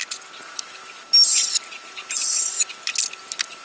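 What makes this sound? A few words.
cordless drill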